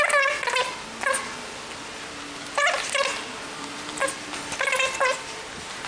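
A cat meowing repeatedly: a string of short meows, some in quick pairs, with brief pauses between them.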